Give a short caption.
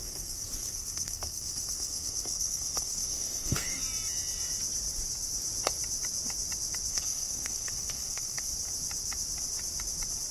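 Steady, high-pitched chorus of insects buzzing in mangrove forest, slightly pulsing.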